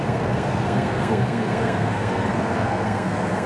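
Duewag light-rail train running into an underground station, a steady loud rumble of wheels on rails and running gear.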